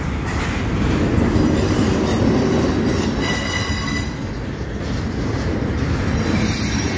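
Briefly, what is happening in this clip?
Double-stack intermodal container well cars rolling slowly past on yard track, with a steady rumble of steel wheels on rail that swells and fades.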